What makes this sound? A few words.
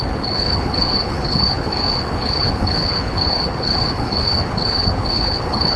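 cricket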